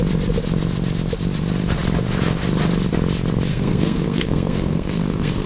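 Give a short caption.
A blue and cream tortoiseshell cat purring loudly and steadily while being stroked, a sign of contentment.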